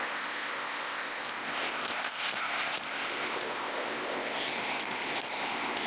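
Bacon sizzling in a pan over a campfire: a steady hiss dotted with small crackles and pops.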